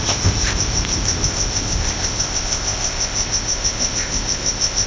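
A cricket chirping steadily in short high pulses, about six a second, with faint scratches of a pen writing on paper.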